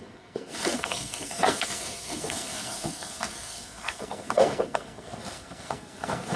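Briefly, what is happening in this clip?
Long bamboo poles being carried and dragged through leafy undergrowth, rustling, with sharp knocks and clatters as the poles strike each other and are set down on a pile.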